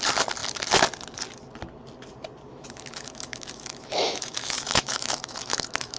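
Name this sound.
foil wrapper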